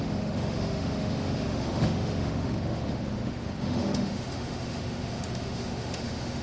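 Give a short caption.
A large wood crusher running.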